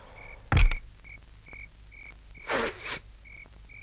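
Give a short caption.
Night-time chirping ambience.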